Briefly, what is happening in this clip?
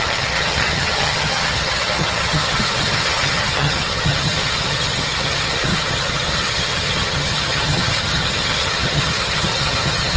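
Norfolk & Western J-class 611 steam locomotive standing with steam hissing steadily, with occasional short low thumps.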